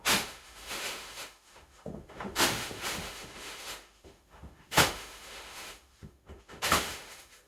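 A plastic carrier bag crackling in a few short, sharp bursts, four of them standing out, as it is tossed up and snatched out of the air, with softer rustling in between.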